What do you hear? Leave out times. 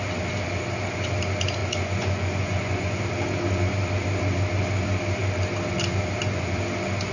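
Small screwdriver and tiny screws clicking and tapping against a hard plastic RC fender liner part during hand assembly. Scattered sharp clicks.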